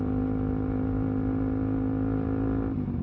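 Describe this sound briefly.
Motorcycle engine running steadily at road speed. Its note breaks and shifts pitch briefly a few times.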